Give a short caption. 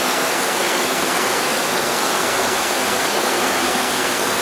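A waterfall's steady rush of falling water, even and hissy, with little deep rumble.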